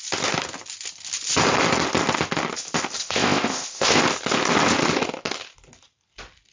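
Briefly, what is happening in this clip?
Glass marbles poured from a mesh bag into a plastic tub of other marbles: a dense rattling clatter of glass on glass and on plastic.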